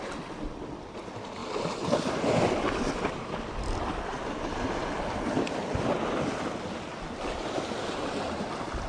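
Sea waves washing against shoreline rocks, swelling and easing, with wind buffeting the microphone.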